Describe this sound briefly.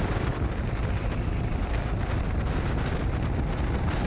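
Rental go-kart engine running at racing speed, heard from the kart itself, its pitch rising and falling as it accelerates out of corners and backs off into them.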